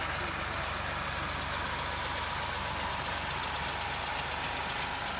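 Old farm tractor's engine running at low revs as it drives past close by: a steady, low rumble.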